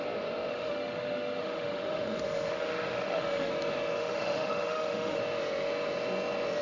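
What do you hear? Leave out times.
Hydraulic pump of a radio-controlled Liebherr 944 model excavator running with a steady high whine, its pitch dipping briefly a few times as the boom and bucket work.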